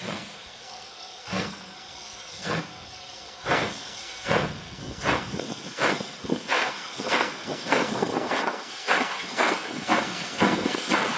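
BR Standard Class 5MT 4-6-0 steam locomotive 73082 'Camelot' working hard, its two-cylinder chimney exhaust beats quickening from about one a second to two or three a second as it picks up speed, with steam hissing between the beats.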